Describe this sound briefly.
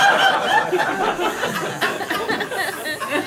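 A live audience laughing.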